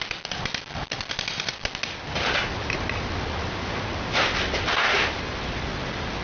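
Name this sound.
rapping bar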